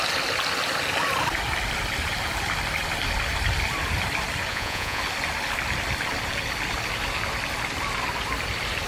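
Steady rush of a shallow stream, with a few short chirps over it. The water sound drops away suddenly near the end.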